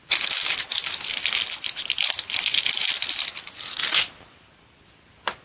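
A small clear plastic parts bag crinkling and rustling as it is handled and pulled open, for about four seconds, ending with a sharper crackle. About a second later comes a single light click.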